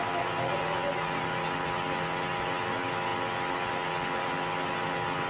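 Steady electrical hum with several fixed tones over a low hiss.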